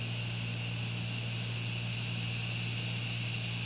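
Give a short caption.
Light aircraft's propeller engine droning steadily, heard inside the cabin: a loud, even low hum under a rushing hiss of airflow.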